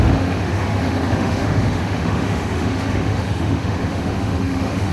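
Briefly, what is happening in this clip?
Caterpillar 365CL crawler excavator's diesel engine running steadily under load as the machine digs a bucket of rock and swings it up, with a low hum.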